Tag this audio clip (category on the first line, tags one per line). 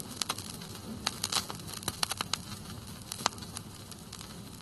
Sound effects > Objects / House appliances
noise
groove
Blue-brand
loop
Blue-Snowball
record